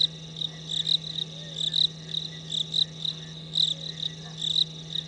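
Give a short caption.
Cricket chirping in an even, unbroken series of short, high-pitched pulses, over a steady low hum.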